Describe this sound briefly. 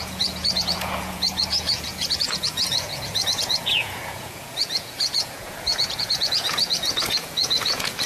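Small birds chirping.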